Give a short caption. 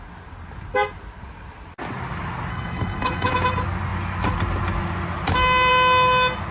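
Car horns of several different cars, a Ford, a BMW and a Toyota among them, each sounded in a few short toots and now and then a longer blast, with abrupt cuts from one car to the next.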